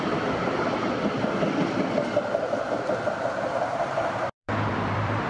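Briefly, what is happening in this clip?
Melbourne tram running along a street track, wheels rolling on the rails, mixed with road traffic.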